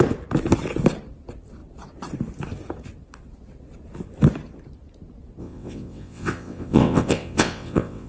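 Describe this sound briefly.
Ragdoll cat pawing into a cardboard tissue box and biting at it: irregular crinkling, scratching and tearing of paper and cardboard with a few sharp clicks, in bursts with quiet gaps between.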